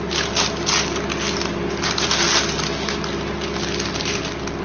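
Thin, see-through sheet of patterned collage paper rustling and crinkling as it is handled and positioned, busiest in the first three seconds and sparser after.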